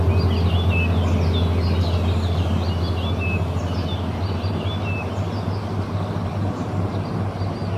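A rushing mountain stream over rocks, with small birds chirping and singing, busily at first and more sparsely from about halfway through. A steady low hum runs underneath.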